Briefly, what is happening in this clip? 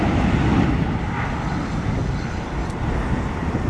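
Airbus A320-232's twin IAE V2500 turbofans at takeoff thrust.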